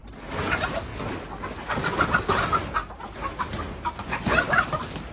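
Chickens clucking again and again, mixed with the crinkling rustle of a polyethylene tarp being pulled over the coop's roof frame.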